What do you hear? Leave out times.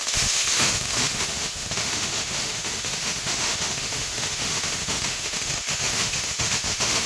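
MORI Chilled Mojito tin fountain firework spraying sparks: a steady loud hiss dense with fine crackling, with no bang, as a fountain does not burst.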